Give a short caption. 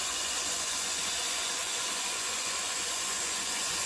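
Steam locomotive blowing off steam in a loud, steady hiss.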